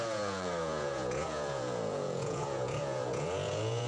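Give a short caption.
Two-stroke petrol chainsaw running throughout.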